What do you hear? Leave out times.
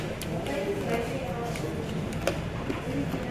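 Indistinct voices in the background of a restaurant dining room, with a few sharp clicks scattered through.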